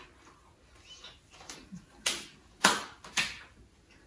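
Three sharp, short hits about half a second apart, the middle one the loudest, over quiet room tone.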